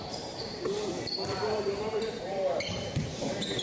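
A basketball bouncing on a hardwood gym floor, with several short, high sneaker squeaks as the players move, and voices talking in the background of the hall.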